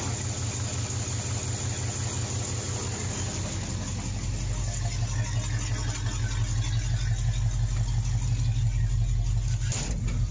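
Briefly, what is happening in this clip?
International Harvester 345 V8 idling steadily, running smoothly with a newly replaced push rod, through an exhaust the owner calls terrible.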